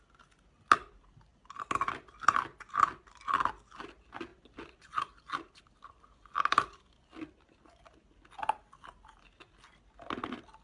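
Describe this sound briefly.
Close-miked biting and crunching of frozen coloured ice pieces in the mouth. Irregular crunches and sharp cracks, with short gaps between bites.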